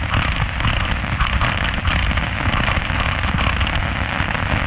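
Steady crackle and hiss of a worn old film soundtrack, a dense patter of fine clicks.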